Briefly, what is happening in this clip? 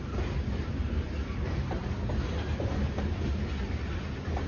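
Freight train of covered hopper cars rolling past at close range: a steady rumble with the clickety-clack of wheels over rail joints.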